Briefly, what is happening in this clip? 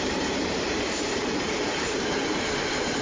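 Freight train's container and flat wagons rolling past close by: a steady, loud rumble of steel wheels on rail with clickety-clack, and thin high-pitched tones from the wheels above it.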